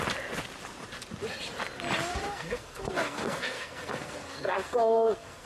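Voices shouting and calling out, loudest about five seconds in, over feet scuffling on the dirt as two men haul on a rope.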